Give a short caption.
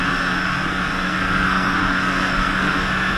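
Sea-Doo RXP-X 260 jet ski engine running at a steady cruise, its drone dropping or rising slightly a few times as the throttle is eased and reopened. A steady rush of wind and water runs underneath.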